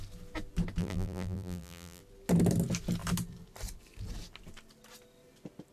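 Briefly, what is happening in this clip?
Gloved hands handling trading cards and hard plastic card holders on a tabletop: scattered taps, clicks and light thunks.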